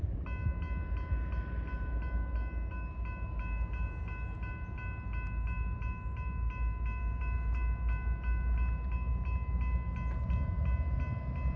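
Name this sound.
crossing bell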